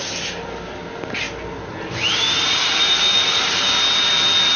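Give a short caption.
A train-restroom hand dryer blowing air with a steady hiss, broken by a few clicks.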